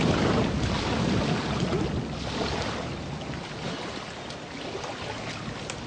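Wind buffeting the microphone over choppy lake water, an even rushing noise that eases off steadily.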